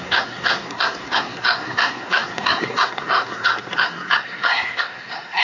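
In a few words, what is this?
model locomotive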